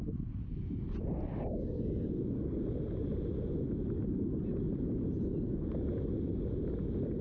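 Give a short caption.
Steady wind buffeting the microphone of a pole-held camera on a tandem paraglider in flight, a loud, low rushing noise.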